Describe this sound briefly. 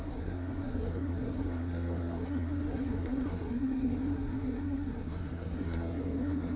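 Suzuki GSX 750 motorcycle engine running under way.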